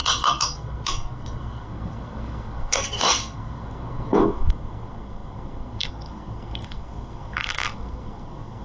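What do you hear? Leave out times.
Scattered clicks, taps and short rattles of pour-over coffee gear being handled, with ground coffee going into a paper filter in a metal dripper.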